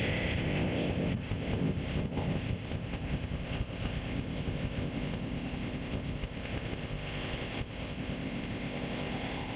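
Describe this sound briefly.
Ducati Multistrada 1200S's L-twin engine running at road speed, picked up by a bike-mounted GoPro together with steady wind and road noise.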